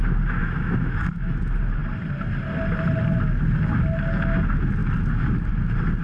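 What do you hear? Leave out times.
Wind buffeting a microphone fixed on the nose of a stand-up paddleboard, with whitewater rushing and splashing along the board as it rides a breaking wave.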